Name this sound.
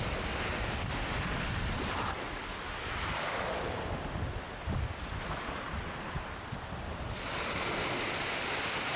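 ocean waves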